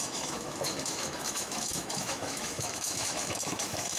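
Bernese mountain dog eating dry kibble from a stainless steel bowl: irregular crunching and clinking, with the sharpest crunches about three seconds in and again near the end.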